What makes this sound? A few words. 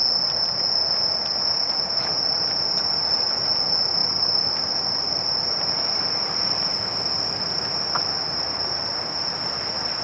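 crickets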